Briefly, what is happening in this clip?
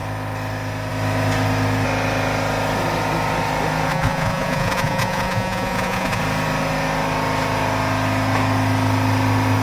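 Undercoat spray gun hissing as underseal is sprayed onto a vehicle's underside, over a steady mechanical hum.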